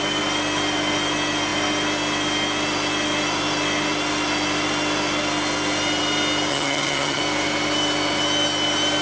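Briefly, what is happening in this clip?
Whirlpool Indiana 1400 front-loading washing machine turning its drum with a load of laundry.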